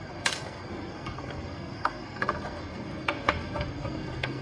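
Scattered sharp clicks and light knocks of plastic parts and a circuit board being handled and pressed into an induction cooktop's plastic frame, with one louder click about half a second in. A low hum comes in near the end.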